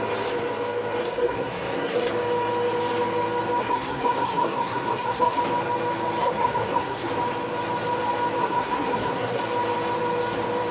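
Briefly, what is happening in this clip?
Charcoal briquette extruding machine running.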